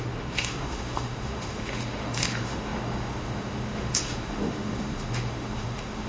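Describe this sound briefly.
Close-miked chewing and mouth sounds of someone eating a soft layered sponge cake with cream, with many short lip smacks and clicks scattered throughout. A steady low hum runs underneath.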